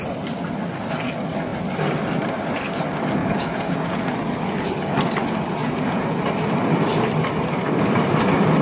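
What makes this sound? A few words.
rolling wheels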